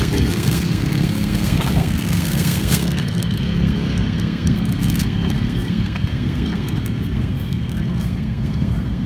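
Steady low rumble of motor traffic, with a few light clicks.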